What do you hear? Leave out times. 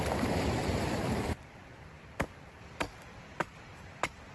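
Stream water rushing steadily.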